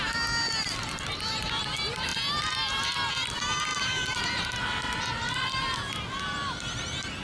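Women's voices shouting and calling across an ultimate frisbee field, several high calls overlapping with no clear words, over a steady low background rumble.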